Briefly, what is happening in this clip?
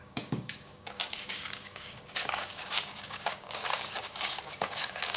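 Hands handling cardboard packaging inserts and crinkling a small clear plastic bag of spare pen refills.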